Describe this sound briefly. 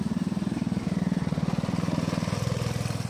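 Small petrol engine of a kids' off-road buggy running under way, its speed rising and falling as the buggy is driven around.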